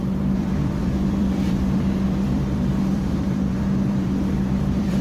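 Steady low mechanical hum with a constant droning tone.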